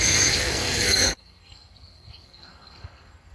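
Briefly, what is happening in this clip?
SBB double-deck passenger train approaching and running past at speed: the rush of wheels on rail grows loud.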